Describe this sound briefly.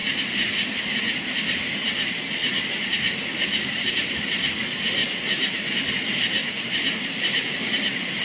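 Crickets chirping in a steady chorus of even, pulsing chirps, with a higher insect buzz that comes and goes.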